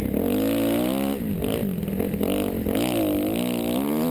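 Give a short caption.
Kawasaki KX dirt bike engine revving up and down over and over as the rider works the throttle along the trail, heard close up from a helmet-mounted camera.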